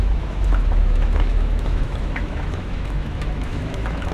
berlin, friedelstraße: unter baugerüst - the city, the country & me: under a scaffold
the city, the country & me: july 7, 2012
99 facets of rain
Berlin, Germany, 19 July